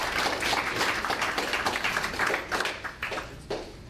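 A small audience in a meeting room applauding with dense, irregular clapping that thins out and stops near the end.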